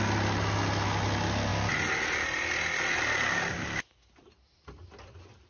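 Power saw cutting through the sheet-metal roof pillar of a car, running loud and steady with its hum shifting pitch a couple of times, then stopping suddenly about three and a half seconds in as the cut is finished. Lighter knocks and rattles follow as the cut-off roof panel is handled.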